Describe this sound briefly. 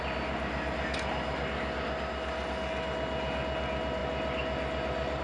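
Diesel locomotive of the Canadian Pacific Holiday Train running close by: a steady, fast low engine throb with a steady whine over it.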